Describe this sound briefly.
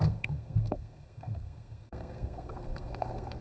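Scattered knocks and clicks from gear and feet on a bass boat's deck as a hooked bass is played and lifted aboard.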